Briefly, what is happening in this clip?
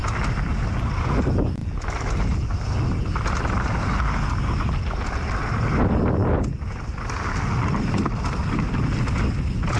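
Specialized Demo downhill mountain bike ridden fast down a dirt trail: wind buffeting the microphone over a steady rumble of tyres on the ground, dipping briefly several times.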